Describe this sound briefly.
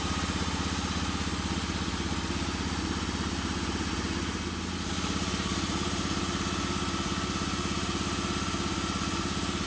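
Vertical band sawmill running steadily while it saws a teak log, a continuous mechanical drone with the noise of the blade cutting through the wood.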